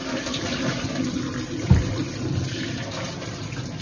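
Hot cooking water poured from a tilted pot, past its held lid, splashing steadily into a stainless steel sink basin and down the drain. A single dull thump sounds about halfway through.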